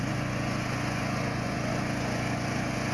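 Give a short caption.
Ride-on lawn mower engine running steadily at an even speed.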